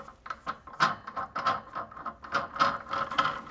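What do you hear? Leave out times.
Metal safety cap being unscrewed from the fill port of an L160 hydrogen welding machine.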